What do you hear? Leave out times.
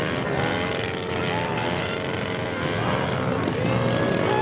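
Several pit bike engines running together, repeatedly revving up and dropping back so that their pitches rise and fall over one another, as the bikes idle in line and pull away.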